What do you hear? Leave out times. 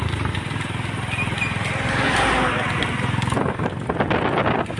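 Motorcycle engine running steadily at low road speed.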